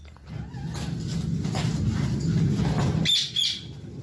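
Pet birds chirping, with two sharp high squawks about three seconds in, over a steady low rustling of close handling as a white pigeon is grabbed by hand.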